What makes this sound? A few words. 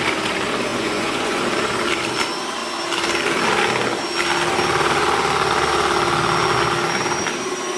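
hand mixer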